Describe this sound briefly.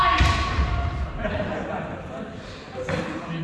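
A doubles badminton rally in a large hall: repeated sharp hits of rackets on the shuttlecock, with players' feet thudding and shoes squeaking on the wooden court floor.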